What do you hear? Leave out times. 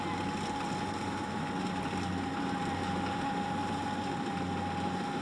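Kubota rice combine harvester's diesel engine running steadily under working load.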